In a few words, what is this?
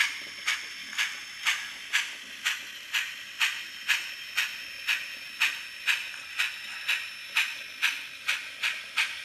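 model train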